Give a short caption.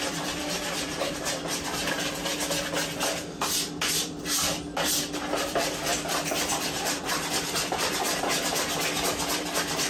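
Continuous scraping and rubbing of kitchenware, a quick run of fine strokes that slowly grows louder.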